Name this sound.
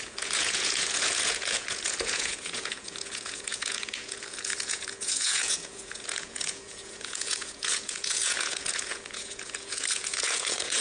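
packing paper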